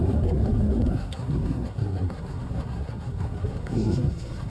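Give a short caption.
Low steady rumble of a small boat's outboard motor running slowly along a trotline.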